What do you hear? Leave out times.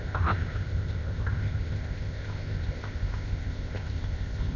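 Steady low outdoor rumble.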